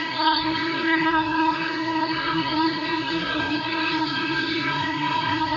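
Oscillating multi-tool running steadily while cutting through a fibreglass boat roof, a high, even buzz. Its pitch sags briefly three times as the blade is pressed in and bites.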